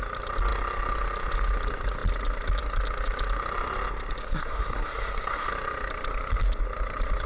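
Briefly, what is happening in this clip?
Go-kart engine running at speed as the kart laps the track, its pitch rising and falling slightly through the corners, over a steady low rumble.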